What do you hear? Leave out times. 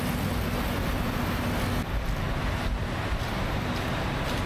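Loud, steady street noise from motor traffic.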